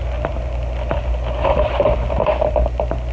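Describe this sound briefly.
Cardboard box being handled and turned over in the hands.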